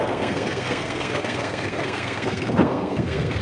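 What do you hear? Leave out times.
Small rail vehicle running steadily along a track, with a continuous rumble and clatter of wheels on the rails.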